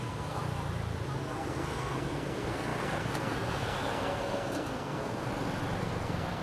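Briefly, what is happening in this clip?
Steady noise of a street-food stall: gas burners running under the bánh xèo woks, with street traffic and indistinct voices behind.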